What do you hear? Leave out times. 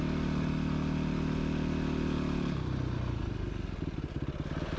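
Off-road motorcycle engine running steadily as the bike rides along.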